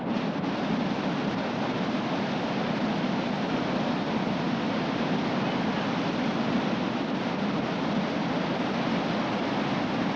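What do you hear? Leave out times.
Whitewater of a large river rapid in flood, a steady, loud, unbroken rush of churning water.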